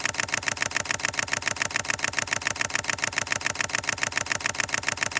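Steady, rapid mechanical pulsing at about a dozen even pulses a second, engine-like, at an unchanging level.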